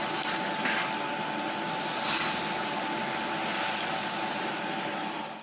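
Dump truck's diesel engine running steadily while pouring out thick black exhaust smoke, heard as a steady noise with a faint hum; it cuts off abruptly just before the end.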